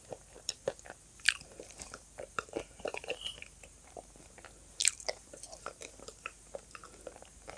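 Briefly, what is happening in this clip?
Close-miked eating sounds of a thick brown paste mixed with ulo (calabash clay), eaten off the fingers.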